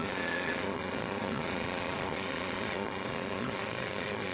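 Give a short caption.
Tally Genicom / Printronix P8XX/T6800 series line matrix printer printing.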